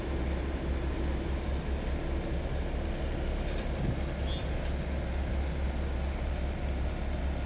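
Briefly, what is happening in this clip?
LeeBoy 8515B asphalt paver's diesel engine running steadily close by, buffeted by heavy wind rumble on the microphone, with a few knocks and clanks from work at the paver.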